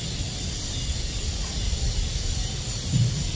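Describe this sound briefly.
Summer-night insect chorus, mainly crickets, a steady high-pitched trilling over a low rumble.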